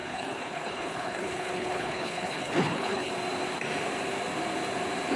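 Double-wall corrugated plastic pipe extrusion line running: steady machine noise with a low hum and a faint high whine, broken by a few brief low thumps.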